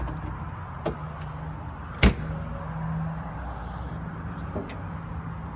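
A single sharp latch clunk a little over two seconds in as a 1969 Mercedes-Benz 280 SL is opened up to reach the engine, with a few faint clicks, over a steady low hum.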